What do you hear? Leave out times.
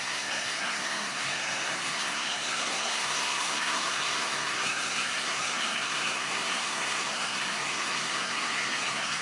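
Model railway train running on the layout: its small electric motor and the wheels of its wagons rattling along the track.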